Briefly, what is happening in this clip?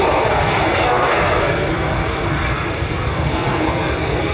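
Airbus A320 jet engines running as the airliner rolls along the runway after landing.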